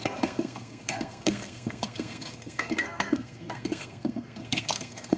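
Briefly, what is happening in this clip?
A long steel ladle stirring and scraping thick tomato masala in a large aluminium pot, with repeated metal-on-pot clinks and scrapes over a frying sizzle.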